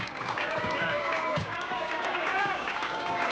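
Club audience between songs: many voices shouting and calling over one another, recorded by a consumer camcorder's built-in microphone.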